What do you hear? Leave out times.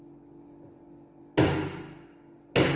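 Pliers used as a hammer, striking a nail to drive a tight retaining pin out of a Glock 17 replica pistol's frame. A couple of light taps come first.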